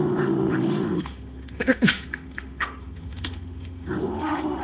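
Domestic cat growling low and steady while it is brushed and keeps licking a treat from a tube, an annoyed growl that does not stop it eating. The growl breaks off after about a second, a short sharp sound comes about one and a half seconds in, and the growl starts again near the end.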